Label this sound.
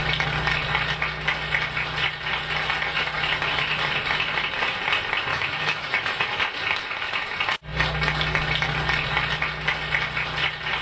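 applause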